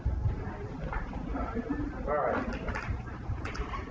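Low, indistinct talk in a room, with one short, louder pitched sound about two and a half seconds in.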